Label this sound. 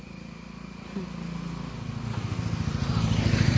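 scooter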